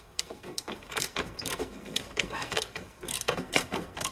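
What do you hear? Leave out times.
A ratchet spanner clicks rapidly in long runs as a nut holding a dashboard panel is undone.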